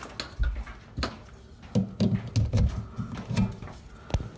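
Scattered knocks, dull thumps and rubbing from a handheld phone camera being moved about, with one sharp click a little before the end.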